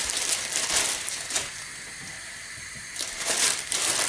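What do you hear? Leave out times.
Water running into a plastic measuring jug in two spells.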